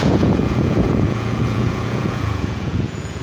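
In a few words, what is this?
vehicle engine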